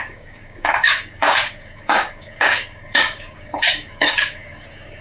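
A metal spoon clinking against steel vessels about nine times, roughly every half second, as jaggery syrup is scraped and tapped out into a stainless steel mixing bowl.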